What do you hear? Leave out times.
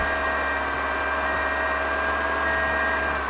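A steady mechanical drone, like a machine or engine running, with faint whining tones that shift in pitch now and then.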